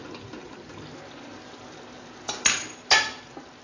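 A metal spoon strikes and scrapes against a metal kadai as stuffed bell peppers are turned in the oil: a click right at the start, then two sharper clinks about two and a half and three seconds in. Between them a faint, steady sizzle of frying.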